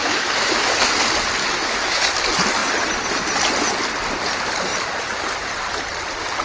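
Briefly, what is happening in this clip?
Fast-flowing floodwater rushing and churning in a steady, continuous flow.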